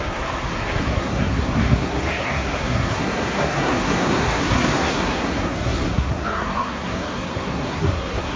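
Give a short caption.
Ocean surf.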